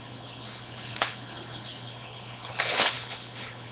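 Handling noise: a single sharp click about a second in and a short rustling clatter near the three-second mark, over a steady low hum.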